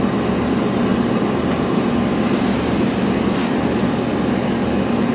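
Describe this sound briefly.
Steady low indoor hum, like a fan or air conditioning.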